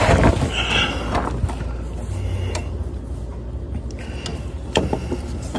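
A starter motor being worked up into place by gloved hands: rustling and scraping as it is fed past lines and brackets, then a few sharp light clicks and knocks of metal against metal.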